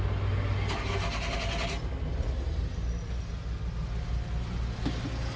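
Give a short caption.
Suzuki F6A three-cylinder engine running steadily just after its distributor has been refitted and timed at about 10 degrees.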